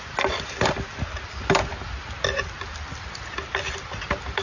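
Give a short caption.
Kitchen knife cutting bacon on a wooden cutting board.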